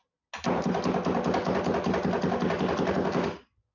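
Food chopper running in a single burst of about three seconds as it chops fresh basil leaves, with a fast, even rattle throughout; it starts about half a second in and stops sharply.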